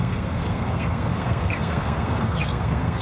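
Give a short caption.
Birds chirping.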